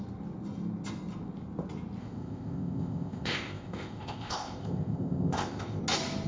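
Metal tree-stand rail and its curved hanger pieces clinking and knocking as they are worked into place by hand: a handful of sharp clicks, the loudest in the last two seconds, over a steady low hum.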